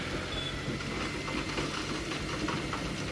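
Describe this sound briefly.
Intercity coach bus's diesel engine running close by as it moves along the road, a steady, loud vehicle rumble with road traffic mixed in.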